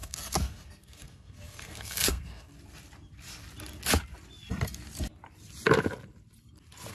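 A rustle, then a run of scattered knocks and scrapes, irregularly spaced about a second apart.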